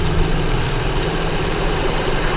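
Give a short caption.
A loud, steady low mechanical rumble with a deep hum, like a machine running.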